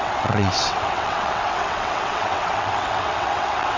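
One short spoken word, a player's name, then a steady, even background hiss with no other distinct sounds.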